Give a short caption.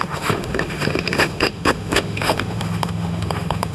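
Irregular sharp clicks, crunches and scrapes of handling, over a steady low hum.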